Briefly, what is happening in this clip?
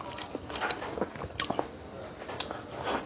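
A man eating fish curry by hand: chewing, with many irregular sharp wet clicks from the mouth.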